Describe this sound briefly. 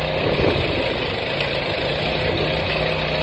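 AGROTK H15 mini excavator's engine running steadily.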